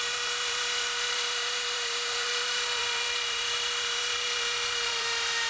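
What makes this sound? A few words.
CNC router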